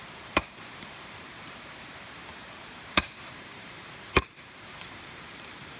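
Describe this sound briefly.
Steady rush of a fast-flowing river in the background.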